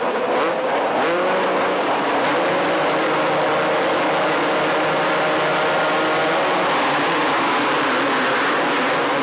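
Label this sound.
motorcycles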